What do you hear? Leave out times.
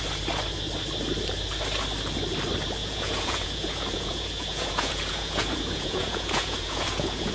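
Tropical wetland night chorus: a steady high-pitched insect drone, with frogs giving many short, irregular calls over it.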